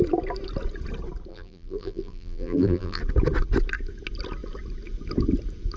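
River water sloshing and gurgling close to the microphone, in irregular muffled surges with scattered small knocks.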